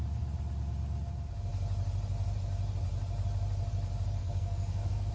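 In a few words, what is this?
car engine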